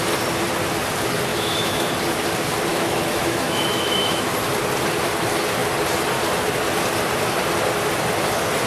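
Steady rushing noise of rain mixed with the running of jet aircraft engines, a faint steady hum underneath. Two brief faint high tones sound about one and a half and three and a half seconds in.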